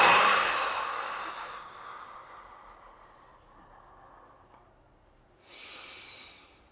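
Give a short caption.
A woman breathing slowly and deeply and audibly during a core exercise.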